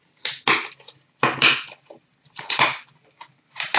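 Trading-card box packaging being handled and torn open, short crinkling, tearing noises in four quick pairs about a second apart.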